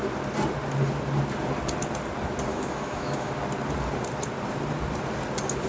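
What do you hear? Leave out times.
Scattered light clicks and taps over a faint steady hum in a quiet classroom while students write in their notebooks.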